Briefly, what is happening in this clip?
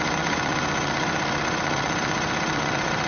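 Front-loading washing machine on its 1600 rpm spin cycle, the drum spinning at a steady high speed. It gives a steady hum with a high motor whine that neither rises nor falls.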